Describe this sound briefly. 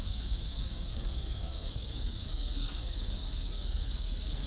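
Steady, high-pitched chorus of insects with a low rumble underneath.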